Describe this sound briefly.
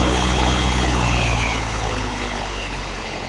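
Align T-Rex 700E DFC electric RC helicopter's rotor spinning steadily on the ground with a high motor whine.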